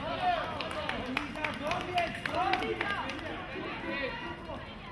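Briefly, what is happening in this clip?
Sabre fencing in a large hall: fencers' shoes stamping and thudding on the piste amid voices.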